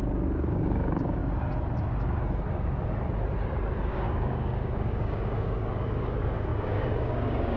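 Aircraft engine noise: a steady, loud, low rumble that holds at an even level.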